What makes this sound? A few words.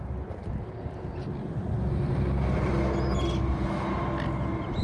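birds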